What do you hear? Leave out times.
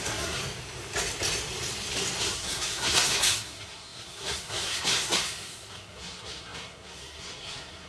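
Gakunan Railway freight train hauled by electric locomotive ED402, approaching and passing close by, its container wagons clattering over rail joints with sharp clicks.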